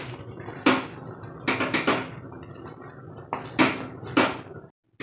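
Spatula stirring and scraping a thick jaggery and wheat-flour mixture around a kadhai, a short scrape every second or so.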